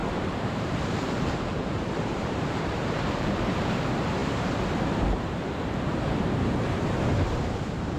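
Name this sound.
river rapids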